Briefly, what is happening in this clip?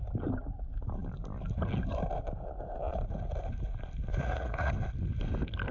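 Muffled underwater sound picked up by a camera in the sea: a steady rumbling wash of water with gurgling, and many small knocks throughout.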